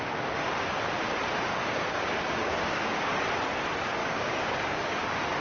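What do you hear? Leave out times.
Fast, shallow mountain stream rushing over rocks and boulders as white-water rapids, a steady, unbroken sound of water.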